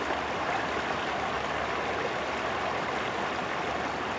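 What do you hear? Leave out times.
Steady rush of flowing water from a forest stream, even and unbroken.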